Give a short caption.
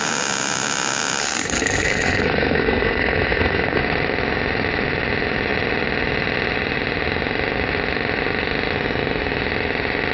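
MIG (GMAW) welding arc from a Millermatic 252 running in short-circuit transfer at low settings, 230 in/min wire feed and 17.4 V: a steady, dense, noisy buzz.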